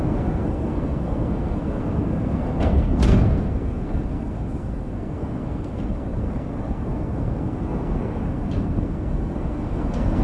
Outside, this is a terrible tempest, with horrible cold wind. This tempest is recorded inside a stable, wind try to destroy the rooftop. Weather was so bad that this inhabitant gave me hospitality in this barn. Strong memory...